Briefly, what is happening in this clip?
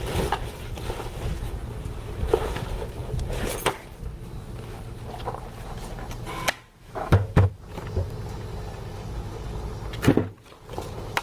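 Close rustling and handling noise.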